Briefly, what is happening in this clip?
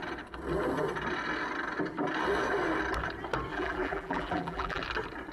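Crew calling out and lines being worked aboard a Merit 25 racing sailboat.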